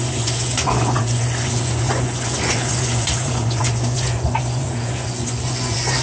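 Garden hose spray nozzle hissing steadily as the jet of water splashes onto a dog and the grass, with a few faint clicks.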